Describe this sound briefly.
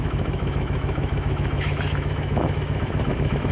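Cruiser motorcycle's engine running steadily as the bike rolls slowly at low speed, with a few faint clicks over it.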